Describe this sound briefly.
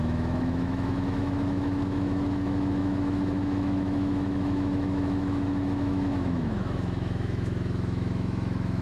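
A newly installed Kohler Command Pro CV224 single-cylinder mower engine fires at once and runs steadily.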